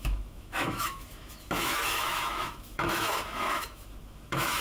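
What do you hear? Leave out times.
Scraping and rubbing strokes on a wooden cutting board as pizza dough is cut and shaped into balls, in two spells of short strokes with small knocks between.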